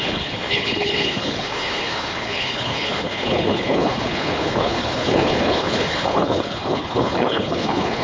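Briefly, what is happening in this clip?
Rough sea surging and breaking against rocks and concrete breakwater blocks, mixed with strong wind buffeting the microphone. The roar swells and eases with the waves and gusts.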